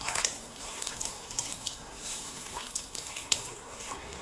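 A hand squeezing and kneading soft butter or shortening with sugar in a glass bowl: faint, irregular squelches with small clicks and taps against the glass.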